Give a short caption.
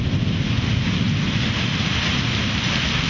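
Torrential rain pouring down without let-up.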